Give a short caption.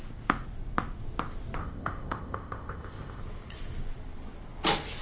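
A small hard object bouncing on a hard floor, the bounces coming quicker and fainter as it settles.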